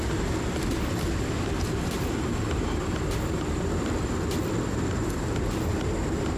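Steady rushing of river rapids, a continuous loud low rumble of water, with a few faint clicks over it.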